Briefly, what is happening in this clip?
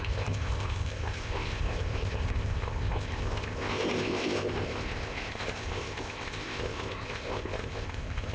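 Seawater lapping and splashing against boulders at the water's edge.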